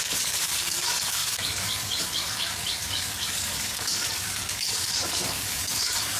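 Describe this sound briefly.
Hot oil in a cooking pot sizzling with whole spices (white cardamom, cinnamon, bay leaves) being fried and stirred. A light metallic ring comes first.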